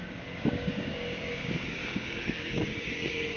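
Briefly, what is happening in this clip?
A motor vehicle passing.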